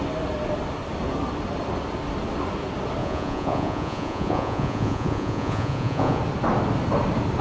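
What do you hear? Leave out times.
S-Bahn train heard from an escalator climbing up to the platform, over a steady hum of station and escalator noise with scattered clicks.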